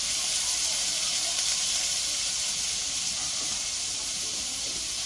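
Beetle grubs frying in oil in a cast-iron wok, a steady sizzle.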